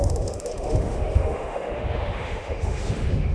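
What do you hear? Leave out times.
Wind rumbling on the microphone, an uneven low buffeting.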